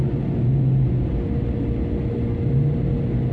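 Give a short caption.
Automatic car wash air-dryer blowers running, heard from inside the car's cabin: a loud, steady rumble with a low hum in it.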